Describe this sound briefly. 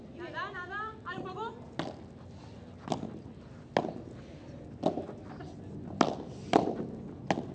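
Padel rally.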